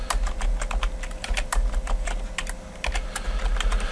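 Typing on a computer keyboard: quick, irregular key clicks as decimal numbers are keyed in.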